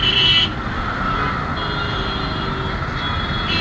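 Suzuki Gixxer's single-cylinder engine running under dense road-traffic noise as the motorcycle creeps away from a standstill. A brief high steady tone sounds during the first half second.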